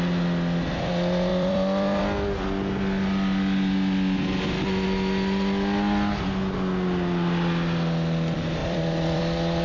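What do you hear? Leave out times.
Motorcycle engine pulling at fairly high revs, its pitch rising and falling with the throttle through a run of bends.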